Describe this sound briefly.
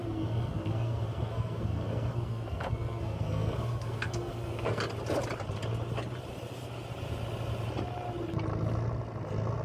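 JCB 3DX backhoe loader's diesel engine running steadily as the hydraulic boom and bucket work, heard from the operator's cab.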